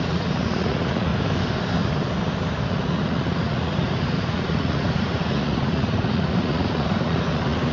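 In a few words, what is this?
helicopter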